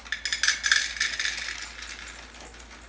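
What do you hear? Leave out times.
Chocolate chips pouring from a bag into a small metal measuring cup, a dense rattle of many small hard pieces striking metal.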